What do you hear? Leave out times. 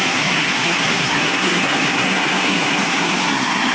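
Ocean surf breaking and washing onto a sandy beach, a steady rush of waves.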